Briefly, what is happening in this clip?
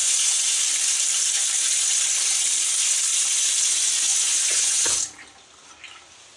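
Bathroom faucet running steadily into a sink while a disposable face mask is rinsed under the stream by hand.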